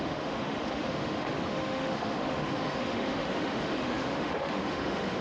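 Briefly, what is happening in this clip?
City street traffic noise: a steady rumble of road vehicles.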